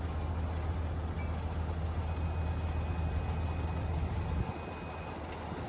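Centaur wireless phosphine sensor beeping as it is switched on: one steady high-pitched beep about three seconds long, starting a little before the middle. Under it, the low hum of a vehicle engine idling, which drops away near the end.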